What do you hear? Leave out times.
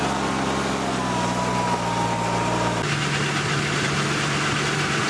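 Feucht OB Future II fallen-fruit harvester running steadily as it sweeps up fallen apples.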